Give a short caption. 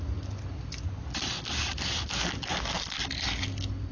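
Pestle knocking and scraping in a rough stone mortar as shredded vegetables are pounded and tossed for a salad: irregular knocks.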